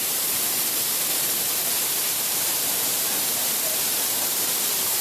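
Waterfall plunging down a rock face into its pool: a steady, even rush of falling water.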